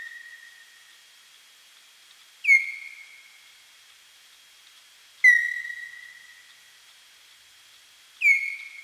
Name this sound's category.
Soundscapes > Nature